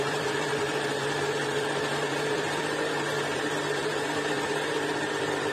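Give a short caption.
A few plastic clicks and knocks as the lid is pressed onto a Kenwood food processor's blender jug.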